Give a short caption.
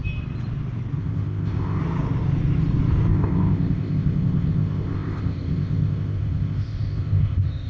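Electric hair clipper running with a steady hum as it trims the hairline around the ear.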